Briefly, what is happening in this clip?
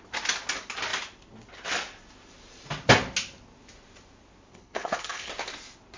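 Plastic meal-kit packaging and a plastic tray of tteokbokki rice cakes being handled: irregular crinkling, rustling and clicking of plastic.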